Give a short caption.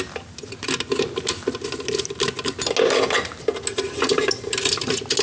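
A screwdriver working the terminal screws of a contactor and wires being pulled free inside the lathe's electrical box. It makes a steady stream of small, irregular clicks, scrapes and rattles.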